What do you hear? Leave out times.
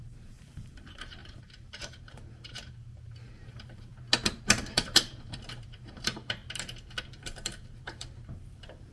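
Small metal hardware clicking and ticking as hands thread a nut onto a bolt by hand, in irregular clusters of light clicks.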